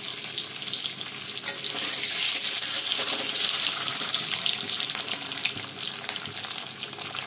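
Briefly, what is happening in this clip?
Turmeric-and-chili-coated boiled eggs sizzling and crackling in hot oil in a kadai.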